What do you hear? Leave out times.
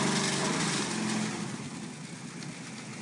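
Big-block V8 with tall stack injection, on an engine run stand, starting up.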